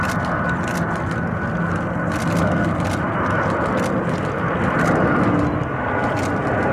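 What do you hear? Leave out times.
Airbus A300-600ST Beluga on final approach, its two General Electric CF6-80C2 turbofans running at approach power.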